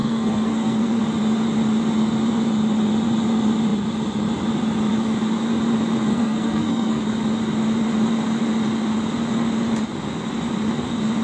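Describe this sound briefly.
Copper pressure blowtorch burning: a steady rushing noise with a low hum.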